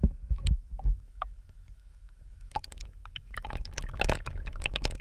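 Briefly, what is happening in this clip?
Creek water flowing around a submerged GoPro Hero 4 Black in its waterproof housing: a steady low rumble.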